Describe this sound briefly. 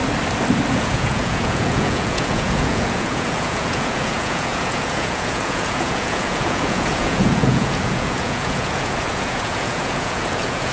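Steady rain falling with deep rolling thunder, which rumbles up a few times.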